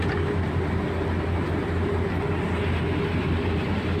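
Steady low mechanical drone of running machinery heard inside an RTG crane cabin: a constant low hum with an even rushing noise above it, unchanging throughout.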